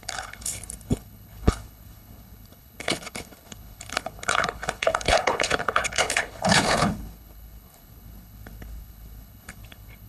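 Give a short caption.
Hands handling small plastic containers of clay and toy pieces over a glass dish of slime: irregular bursts of rustling and crackling with clicks and taps.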